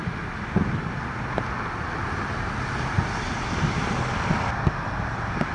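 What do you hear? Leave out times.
Many distant fireworks going off across a city. Scattered sharp bangs and pops stand out irregularly over a steady rumble and hiss.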